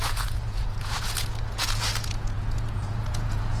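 Footsteps crunching through dry fallen leaves and pine needles, a few steps in the first two seconds, over a steady low rumble.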